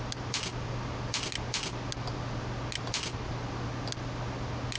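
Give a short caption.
Computer mouse button clicking, often in quick press-and-release pairs, irregularly about a dozen times while the panorama is dragged with the left button, over a steady low hum.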